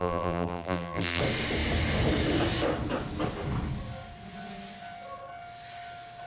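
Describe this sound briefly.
Keisei 3700 series train heard from inside the car.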